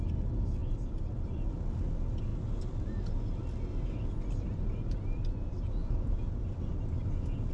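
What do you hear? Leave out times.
Steady road noise heard from inside a car cruising on a wet expressway: a deep, even rumble of engine and tyres with a hiss of tyres on the wet road above it.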